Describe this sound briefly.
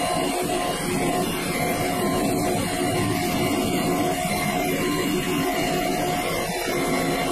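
Camshaft grinder running steadily with a mix of motor hum tones while its grinding wheel finishes a main bearing journal of a Viper V10 camshaft under flowing coolant.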